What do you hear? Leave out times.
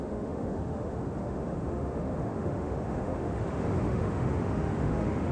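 Pacific surf breaking and washing up a sandy beach.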